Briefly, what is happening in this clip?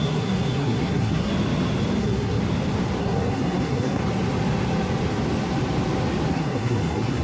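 Freight train rumbling across a steel truss railroad bridge.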